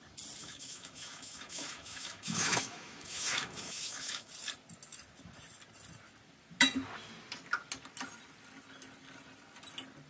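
Dry wheat pasta tipped off a steel plate into a steel pot of hot water: a dense run of rustling and splashing for about four seconds. Then a spoon stirs the pasta, clicking against the side of the pot a few times.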